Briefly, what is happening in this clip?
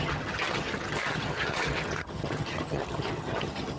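Footsteps crunching on gravel at an even walking pace.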